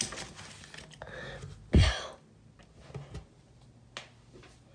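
Paper pages of a hardcover comic book being turned by hand with a light rustle, then a single dull thump about two seconds in, followed by a few faint taps.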